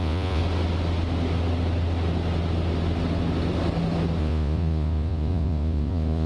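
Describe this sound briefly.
Super Decathlon's 180 hp Lycoming four-cylinder engine and propeller droning steadily in flight, heard from inside the cabin.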